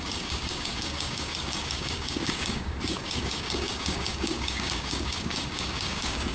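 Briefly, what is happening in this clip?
Airsoft gun shots.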